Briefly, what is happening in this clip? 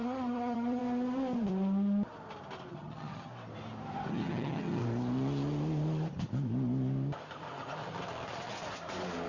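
Rally cars driven hard one after another, engines revving high and climbing in pitch with repeated stepped drops at gear changes.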